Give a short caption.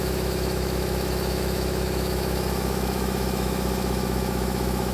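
1965 generator engine running steadily at a constant speed on compressed hydrogen and oxyhydrogen (HHO) gas.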